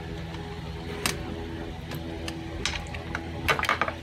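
A few sharp clicks and taps of a plastic charging cradle and USB cable plug being handled: one about a second in, another near the three-second mark, and two close together near the end. A faint steady hum runs underneath.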